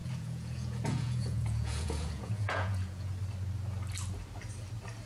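Two people biting into and chewing soft steak-and-cheese rolls in bread buns: wet, squishy chewing with a few short clicks, over a low hum.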